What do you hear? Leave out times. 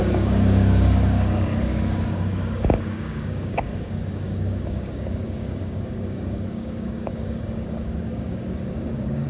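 Road traffic.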